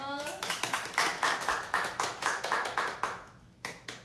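A few people clapping their hands together in a short round of applause, about five claps a second, ending a little over three seconds in.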